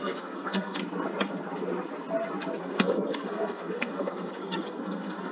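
A few faint, irregular clicks over a steady low background hum.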